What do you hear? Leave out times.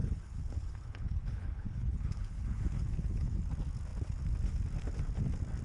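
Mountain bike riding fast downhill: wind rumbling on the microphone, with scattered knocks and rattles from the bike over the rough ground.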